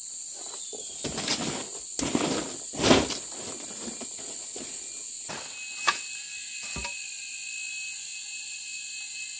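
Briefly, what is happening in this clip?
Steady high-pitched insect chorus, such as crickets or cicadas.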